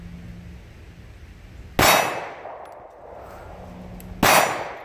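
Two shots from a Smith & Wesson M&P Shield 9mm pistol, about two and a half seconds apart, each a sharp crack followed by a ringing tail that fades over about a second.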